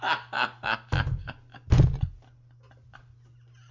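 A man laughing in short, evenly spaced bursts through about the first second, then two heavier, deeper bursts of breath. After that it goes quiet apart from a faint steady hum.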